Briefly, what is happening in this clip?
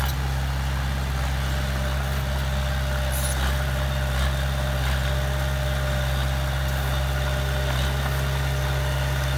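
Komatsu D20A crawler bulldozer's diesel engine running steadily with a low drone as the dozer pushes soil with its blade.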